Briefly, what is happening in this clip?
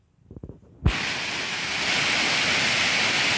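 Shakeh waterfall's several cascades rushing down a rock face: a loud, steady roar of falling water.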